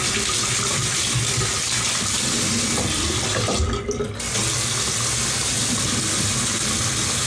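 Hot water running from a bathroom sink tap in a steady stream into the basin. The rush briefly drops out for about half a second around three and a half seconds in, then carries on.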